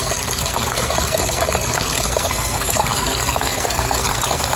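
Backyard pond waterfall, pump-fed water splashing and trickling steadily into the pond.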